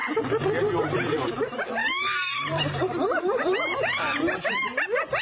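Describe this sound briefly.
Several spotted hyenas giggling and cackling at once, a dense run of short rising-and-falling cries, typical of an excited clan contesting a lion's kill. A low rumble runs underneath.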